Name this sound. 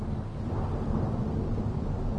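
thunder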